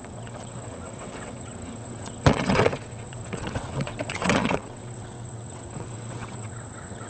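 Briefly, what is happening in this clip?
Folding boat's panels being pulled open and popped into shape by hand: a few scattered sharp snaps and short rustling bursts over a steady low hum.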